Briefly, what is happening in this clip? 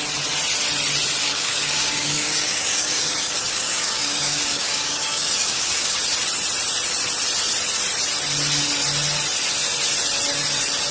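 Angle grinder with a sanding disc running against wooden wall panels, stripping the old finish off the boards. A loud, steady high hiss from the disc on the wood, with a lower motor hum that comes and goes.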